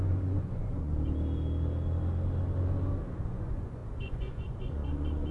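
Motorcycle engine running as the bike rides through traffic, its note pulling steadily and then dropping away twice as the throttle eases. About four seconds in, a quick run of short high beeps, about six a second, sounds over it.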